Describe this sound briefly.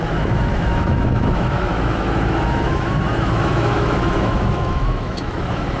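A car driving along a road: a steady low engine and road rumble, with the engine note shifting up and down.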